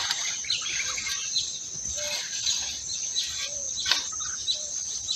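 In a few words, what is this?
spade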